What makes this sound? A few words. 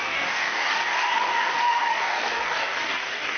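applause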